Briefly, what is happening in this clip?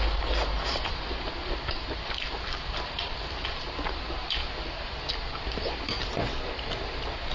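Close-miked chewing of a grilled sausage, with many small wet mouth clicks and smacks.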